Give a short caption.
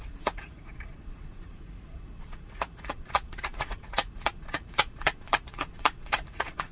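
Tarot deck being shuffled by hand.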